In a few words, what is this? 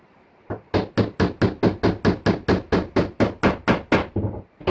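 hammer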